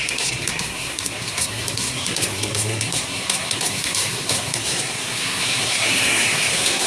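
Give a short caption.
Paint being stirred by hand with a stick in a metal can, the stick scraping and clicking against the can, over a steady low mechanical hum.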